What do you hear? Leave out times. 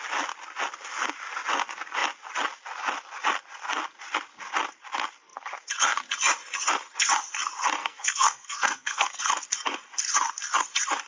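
Shaved ice coated in matcha powder crunched and chewed close to a clip-on microphone.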